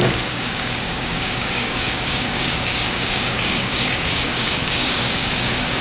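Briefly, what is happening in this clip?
Aerosol spray can of primer hissing steadily as a heavy coat goes on over body filler on sheet metal.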